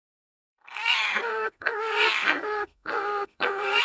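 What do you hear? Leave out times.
Meow-like calls in quick runs of about six, broken by sudden dead silences, the same run repeated like a looped clip.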